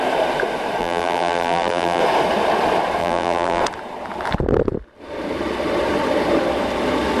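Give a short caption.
Water falling over a concrete dam and spilling down rock, a loud steady rush close to the microphone.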